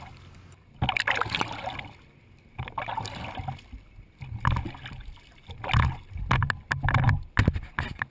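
Paddle strokes in water, heard from a GoPro mounted on the paddle shaft: water splashing and gurgling against the blade and camera housing, surging with each dip of the paddle about every second or so. Sharp knocks and clicks come near the end.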